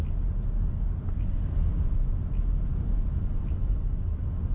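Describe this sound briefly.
Steady low rumble of a car driving on the road, heard from inside the cabin: tyre and engine noise.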